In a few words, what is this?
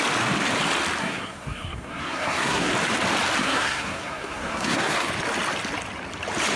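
waves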